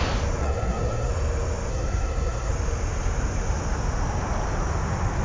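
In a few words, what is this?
jet engine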